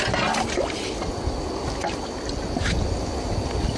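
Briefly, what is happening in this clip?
Scattered sharp knocks and clinks at irregular intervals from work at a small water-well drilling rig, over a steady low rumble.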